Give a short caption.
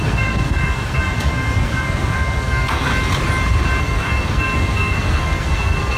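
Railroad grade-crossing warning bell ringing steadily, several ringing tones at once, while the crossing gates lift after the train has cleared.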